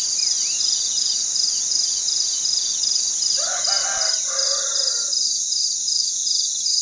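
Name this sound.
insects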